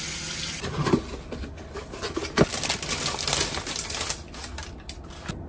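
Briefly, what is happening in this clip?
Flattened cardboard boxes being handled.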